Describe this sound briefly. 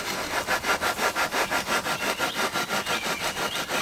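A spirit level drawn back and forth in a sawing motion across wet concrete, screeding it level.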